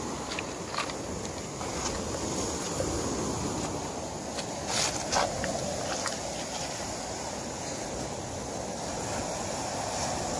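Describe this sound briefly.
Small waves breaking and washing up a pebble beach.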